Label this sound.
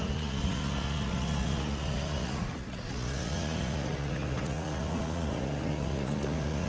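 boat engine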